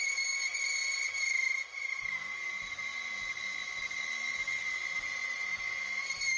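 Milwaukee M18 Deep Cut cordless band saw running at speed 5 and cutting metal held in its chain vise: a steady high whine from the blade and motor, with a brief dip about one and a half seconds in.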